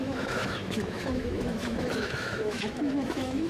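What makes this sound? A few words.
voices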